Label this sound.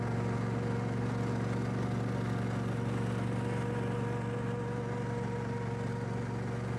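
riding mower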